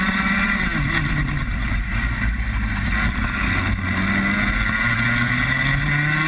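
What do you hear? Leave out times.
Rotax Max 125cc two-stroke single-cylinder kart engine heard onboard, revving up in long rising sweeps along the straights and dropping back off for the corners, several times over.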